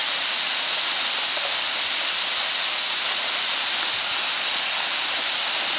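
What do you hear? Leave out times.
Steady rush of a mountain stream and waterfall, broken by a few abrupt cuts.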